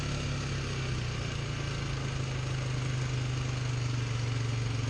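ATV engine running steadily under way on a dirt trail, heard from the rider's own machine as a loud, even low drone that swells slightly near the end.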